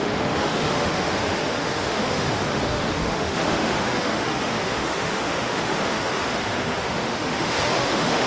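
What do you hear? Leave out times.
Steady noise of hurricane wind and surf on the coast.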